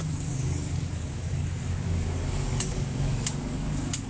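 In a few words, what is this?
songbird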